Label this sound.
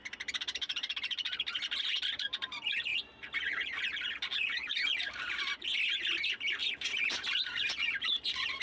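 budgerigar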